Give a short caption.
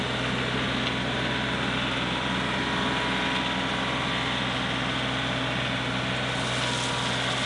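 John Deere 2038R compact tractor's three-cylinder diesel engine running, its pitch rising and falling as it manoeuvres.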